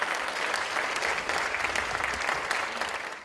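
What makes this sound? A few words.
audience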